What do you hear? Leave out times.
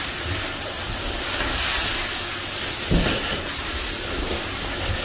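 T-bar applicator pad rubbing across a hardwood floor as it spreads polyurethane: a faint swishing that comes and goes with each stroke, with a few soft low thumps.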